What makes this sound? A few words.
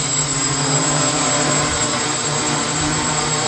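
hexacopter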